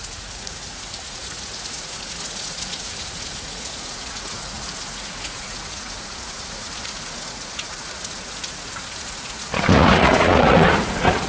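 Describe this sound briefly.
Steady rain falling through a thunderstorm.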